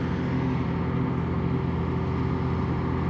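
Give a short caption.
Combine harvester running steadily while threshing barley, its engine and threshing machinery giving a steady hum.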